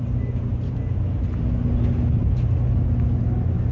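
Steady low mechanical hum with a faint constant tone above it, with a few faint ticks.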